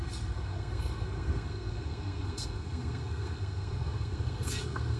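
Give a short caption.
Tennis ball struck and bouncing on a hard court: a few sharp pops.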